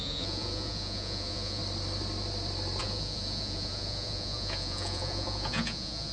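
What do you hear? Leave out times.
Diesel engines of a JCB 3DX backhoe loader and a tractor running steadily with a low drone while soil is loaded into the tractor's trolley.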